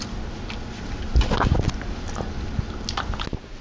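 Small dog chewing a piece of bread: a few faint, scattered crunches and mouth clicks, the clearest about one and a half seconds in.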